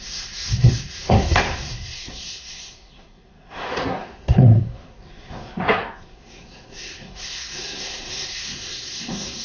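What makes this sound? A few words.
scraping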